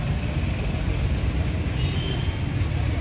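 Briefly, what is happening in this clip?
Outdoor street ambience.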